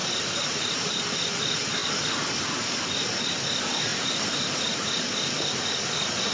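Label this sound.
cricket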